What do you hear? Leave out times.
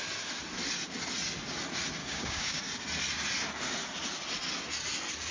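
Graco EcoQuip vapor abrasive blaster in rinse mode: a loud, steady hiss of pressurised air and water spraying from the nozzle onto a steel truck cab, the sound wavering as the jet sweeps across the panels.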